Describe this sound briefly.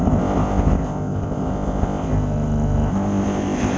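Ford Focus ST 225's turbocharged five-cylinder engine heard from inside the cabin while it is driven hard on track. The engine note falls away under braking, steps up at downshifts and climbs again under acceleration. Brief dips in the sound mark gear changes, several times over.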